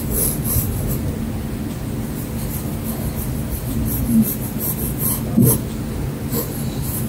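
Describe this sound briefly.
Graphite pencil scratching on sketchbook paper in runs of quick short strokes while shading a drawing, with a few short knocks in between.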